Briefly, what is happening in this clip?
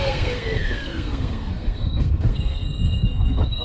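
Electric fishing reel winding in line.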